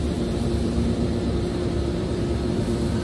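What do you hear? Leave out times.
Hydraulic scrap metal baler running: a steady machine drone with a low, even hum from its hydraulic power unit.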